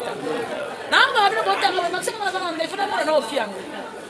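Speech only: people talking, with a brief pause about a second in.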